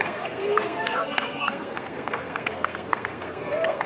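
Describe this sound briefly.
Spectators at a cross-country course calling out and shouting encouragement to passing runners, single raised voices rising and falling at scattered moments.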